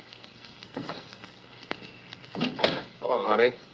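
A door opening and closing, heard as two sharp knocks about two and a half seconds in, followed by a brief spoken word, over the hiss and crackle of an old film soundtrack.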